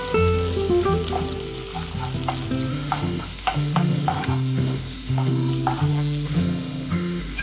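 Chopped onions sizzling as they fry in hot oil in a nonstick frying pan while being stirred with a wooden spatula. The spatula clicks and scrapes against the pan repeatedly.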